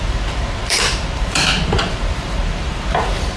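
Artificial floral stems being snipped with cutters: a few sharp clicks, the loudest about half a second in and a fainter one near the end.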